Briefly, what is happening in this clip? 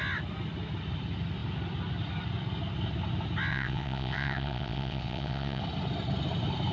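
Diesel locomotive engine working under power as it pulls a departing train, a low rumble growing steadily louder as it comes closer.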